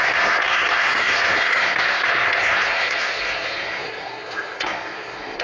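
Scattered applause, many small claps that die away over the second half. A faint steady hum comes in near the middle.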